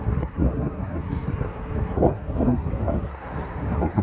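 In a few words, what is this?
wind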